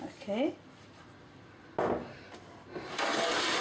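A single sharp knock about two seconds in, then baking parchment rustling and crinkling loudly as it is handled on a baking tray from about three seconds in.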